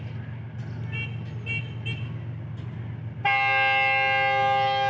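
Locomotive air horn sounding one long, steady multi-tone blast, starting loudly about three and a half seconds in, over a low rumble.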